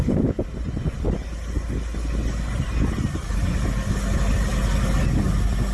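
FS D.245 diesel shunting locomotive running steadily as it hauls a train of coaches slowly past, with a string of knocks and clatter from wheels running over the track, heaviest in the first second or so.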